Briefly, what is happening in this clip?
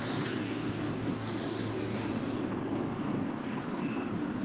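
Jet engines of a Boeing 777 freighter, its twin GE90 turbofans, giving a continuous rushing rumble.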